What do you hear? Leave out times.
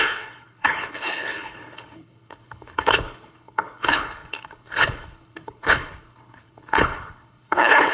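Chef's knife chopping down through stacked Double Stuf Oreo cookies on a wooden cutting board.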